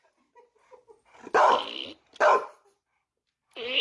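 Pit bull barking: three loud, short barks, the first about one and a half seconds in and the last running into the end.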